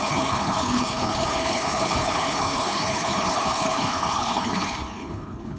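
Handheld hair dryer blowing steadily on a man's hair, with a constant whine over the rush of air. It stops about five seconds in.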